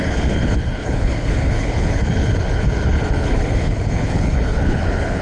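Wind buffeting an action camera's microphone on a moving Yamaha DragStar Classic, with the cruiser's air-cooled V-twin engine running steadily under it. The sound is a loud, even low rumble throughout.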